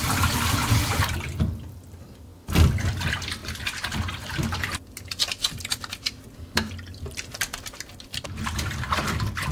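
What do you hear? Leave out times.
Kitchen faucet running in several spells into a stainless steel sink, with splashing and sloshing as items are rinsed and cherry tomatoes are swished by hand in a water-filled basin. A few sharp knocks from things being handled at the sink.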